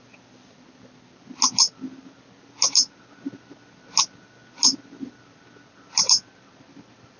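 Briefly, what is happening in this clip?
Clicks from a computer mouse and keyboard.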